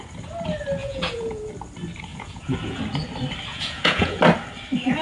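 Hands working a plastic motorcycle speedometer housing during disassembly: light scattered clicks, then two sharp clicks about half a second apart a little past the middle.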